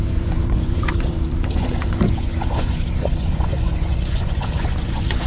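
Water lapping against a plastic kayak hull under a steady low rumble of wind, with scattered light clicks and knocks.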